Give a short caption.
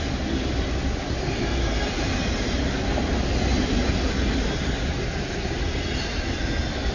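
Freight train of autorack cars rolling steadily past, a continuous rumble of steel wheels on the rails.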